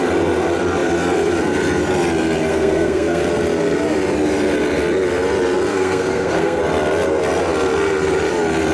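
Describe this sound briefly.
Engines of several 500 cc kart cross buggies racing on a dirt track, running hard with their pitches rising and falling and overlapping as the cars pass.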